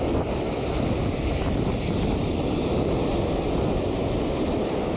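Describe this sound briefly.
Ocean surf breaking and washing up a sandy beach, with wind buffeting the microphone.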